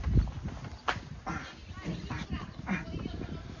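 A man grunting and straining with effort while working on a motorcycle, with a heavy low thump about half a second in and a sharp click about a second in.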